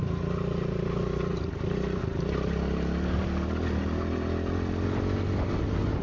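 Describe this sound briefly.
Small dirt bike engine under a rider, revving up and easing off over and over. The pitch climbs.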